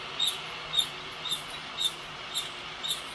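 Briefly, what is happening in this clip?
Heat-gun coffee roaster.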